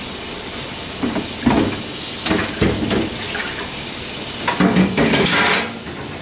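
Tap water running into a kitchen sink, with dishes and bowls clattering and splashing a few times.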